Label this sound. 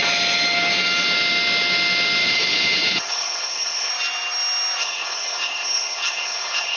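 table saw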